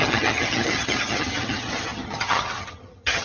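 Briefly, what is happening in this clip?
Coins and plastic poker chips clattering and clinking against each other in a coin pusher machine.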